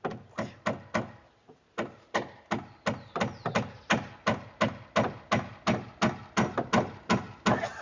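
Steady hammering on a wooden boat hull, about three strikes a second, with a short pause about one and a half seconds in.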